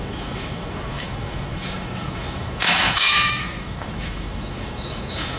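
A single shot from an FX Impact MK2 .22 PCP air rifle about two and a half seconds in: a sharp crack, followed about a third of a second later by a second report that rings briefly and fades over about half a second.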